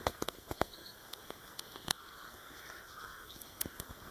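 Crows cawing faintly, several rough calls, with a few sharp clicks scattered through.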